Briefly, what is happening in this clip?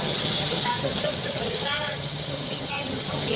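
Sliced squid, chillies and spice paste sizzling in a hot aluminium wok: a steady frying hiss as the mix is stirred with a metal spatula.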